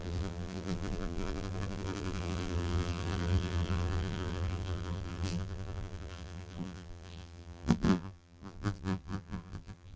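Duo Ice Titan 230WD Beyblade spinning on its WD tip in a plastic Beystadium: a steady whirring scrape with fine ticking that slowly fades as the top loses spin. Late on it wobbles out and falls, with one sharp knock and a few smaller clattering knocks as it comes to rest.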